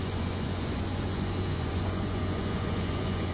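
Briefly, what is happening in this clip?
Steady, loud engine drone of a Goldhofer AST-2 towbarless aircraft tug working under a Boeing 777's nose gear.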